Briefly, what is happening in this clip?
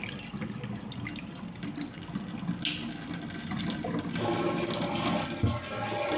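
Kitchen tap running into a plastic bowl of rice as it is rinsed, the cloudy rinse water spilling off into a stainless-steel sink.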